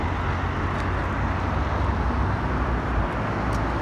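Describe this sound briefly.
City road traffic: a steady wash of cars passing on a multi-lane street.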